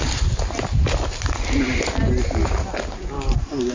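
Footsteps on rough ground, irregular thuds and scuffs, with faint voices talking in the background.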